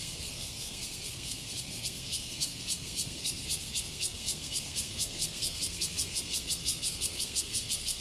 長虹橋, Fengbin Township - Cicadas sound
Cicadas sound, Traffic Sound
Zoom H2n MS +XY